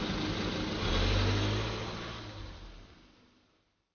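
A car passing in the street, a low rumble that swells about a second in and then fades away.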